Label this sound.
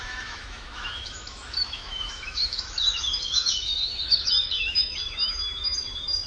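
songbird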